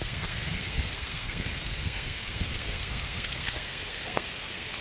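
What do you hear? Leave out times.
Heavy rain falling on a lake: a steady hiss of drops striking the water.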